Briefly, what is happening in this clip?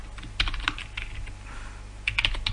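Typing on a computer keyboard.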